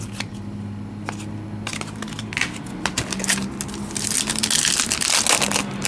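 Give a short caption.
Foil wrappers of hockey card packs crinkling and tearing open.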